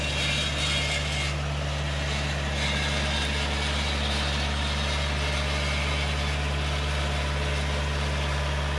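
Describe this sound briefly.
Skid steer engine running loud and steady at a constant speed.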